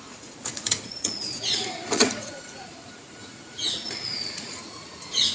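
A kitchen knife scraping and clicking as it cuts through the hardened dough seal around a clay handi's lid, with a sharp knock about two seconds in. Birds chirp in the background, with a short falling whistle repeated a few times.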